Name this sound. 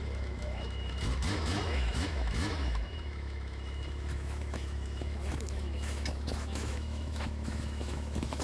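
snowmobile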